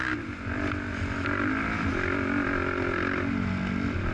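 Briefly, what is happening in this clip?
ATV engine revving up and down while being ridden hard around a dirt motocross track, its pitch rising and falling with throttle and gear changes.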